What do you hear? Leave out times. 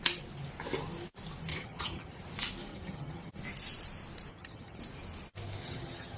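Close-miked eating: biting into and chewing herb-crusted meat on the bone and roast potato, with irregular crunchy, crackly bites and wet chewing, a few bites louder than the rest.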